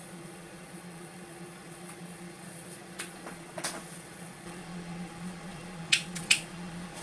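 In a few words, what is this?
extractor fan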